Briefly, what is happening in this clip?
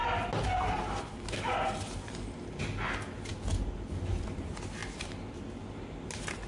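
Cardboard box and clear plastic packaging being handled and opened: irregular rustling, scraping and sharp clicks of card and plastic.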